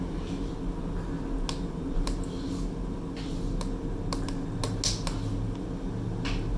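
Hario TCA-3 syphon coffee maker brewing over its alcohol burner: scattered soft clicks and pops from the glass vessel as vapour bubbles up into the upper chamber, with one sharper click about four and a half seconds in.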